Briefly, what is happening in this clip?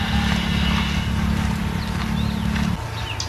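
Outdoor location ambience.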